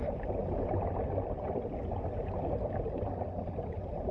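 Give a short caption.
Steady muffled underwater rumble with gurgling air bubbles, heard through a camera's waterproof housing.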